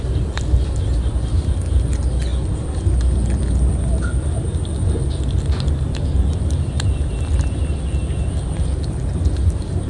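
A kitten chewing small boiled fish, with many short, irregular wet clicks and smacks from its mouth. A steady low rumble and a faint, steady high whine run underneath.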